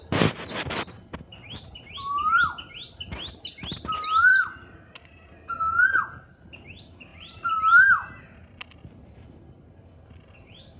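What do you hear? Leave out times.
Asian koel calling.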